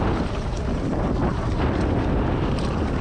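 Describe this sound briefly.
Wind buffeting the microphone of a camera on a mountain bike rider moving fast downhill into a strong headwind, with tyre rumble and a few sharp rattles from the bike on the trail.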